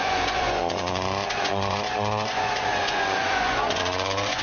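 Trabant 601's two-stroke twin-cylinder engine running and being revved, its pitch rising and falling about once a second.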